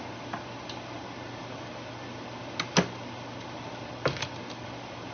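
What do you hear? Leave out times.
Steady low electrical hum from the cooktop under the pot.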